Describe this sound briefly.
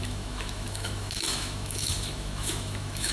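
Crisp crackling of raw leafy greens being torn apart by hand and crunched in the mouth, in a handful of short bursts.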